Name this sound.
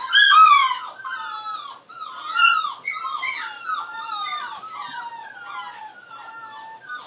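dog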